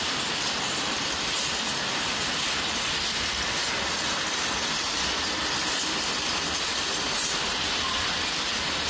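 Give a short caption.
A train running on the station tracks: a steady, even rumble with no break.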